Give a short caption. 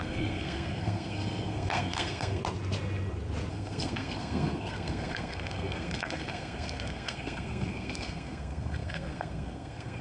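Dry corn husks and a plastic sheet rustling faintly as tamales are wrapped by hand.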